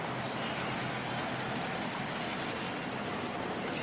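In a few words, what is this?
egg cracking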